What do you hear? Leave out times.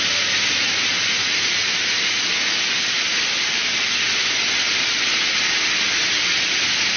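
Running FDY yarn spinning and drawing line.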